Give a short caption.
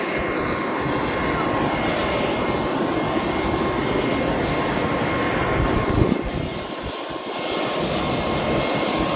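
Aircraft engine running steadily: a constant rush with a steady high whine held throughout, and an uneven low rumble beneath.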